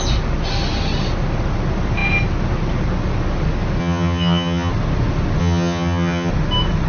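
Volvo B9TL double-decker bus running, heard from inside the lower deck: a steady low engine and road rumble. Two short, faint beeps come, one about halfway through and one near the end.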